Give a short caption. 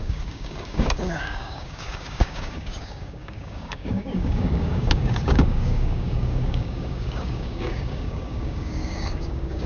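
An engine running with a low rumble, with a few sharp knocks and clattering handling noises over it.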